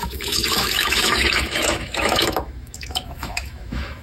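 Evaporated milk poured from a plastic measuring cup into a stainless steel saucepan, a steady quiet splashing stream for about two and a half seconds that then stops, followed by a few faint clicks.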